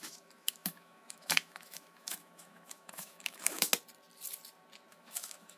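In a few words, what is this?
shrink wrap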